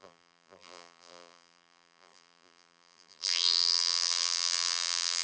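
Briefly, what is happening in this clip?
A few light knocks and clicks as a file piece is clamped in a steel bench vise.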